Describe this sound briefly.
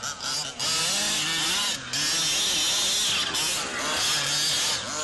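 Several radio-controlled buggies' small two-stroke engines revving, their pitch rising and falling over and over as the cars race and slide through sand.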